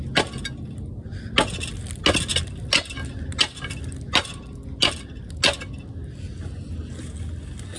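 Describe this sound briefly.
A steel bar driven down again and again into a cylinder bore of an air-cooled Wisconsin V4 engine, busting out the rusted, crumbling remains of a seized piston.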